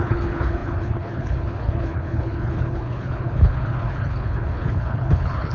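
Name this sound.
vehicle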